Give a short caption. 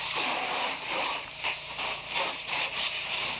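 Fire hose nozzle spraying water onto a burning car.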